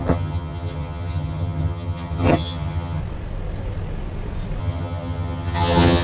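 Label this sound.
sewing machine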